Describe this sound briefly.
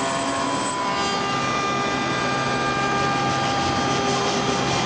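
Hand sanding of a wooden cutting board's machined edge with a sanding sponge, rubbing strokes over the wood, against a steady hum of workshop machinery.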